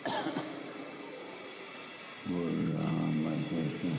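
A single cough about a quarter second in, over a steady hiss of recording noise. Near the end a voice begins a long, drawn-out call of 'jai'.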